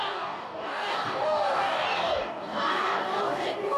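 Crowd of protest marchers shouting a slogan together, the many voices blending into three loud shouted phrases about a second long each, with short breaks between.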